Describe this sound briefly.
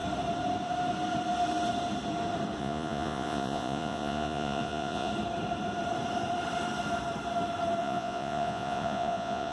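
DB class 403 ICE 3 high-speed electric train pulling out of the station.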